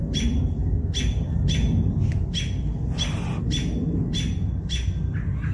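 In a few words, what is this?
robin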